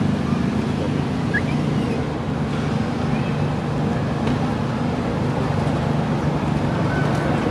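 Steady low engine hum of motor traffic outdoors, with a short high chirp about one and a half seconds in and a sharp click near the end.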